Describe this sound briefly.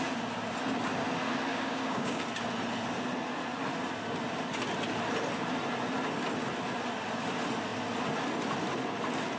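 Diesel engine and hydraulics of a rail-mounted tie replacement machine running steadily, with knocks and the crunch and crack of wooden railroad ties being worked out from under the rail.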